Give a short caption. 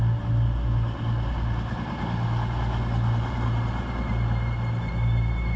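Avanti West Coast Class 221 Super Voyager diesel-electric units pulling out of the platform, their underfloor diesel engines running with a steady low drone and a thin high whine.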